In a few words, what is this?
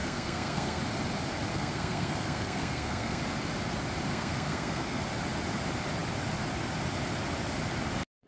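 water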